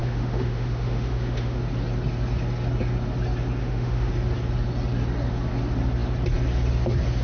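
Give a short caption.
A long knife and gloved hands working a flatfish fillet on a cutting board.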